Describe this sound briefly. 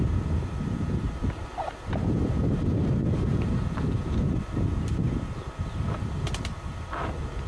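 Gusty wind rumbling on the microphone, with a few short bird calls.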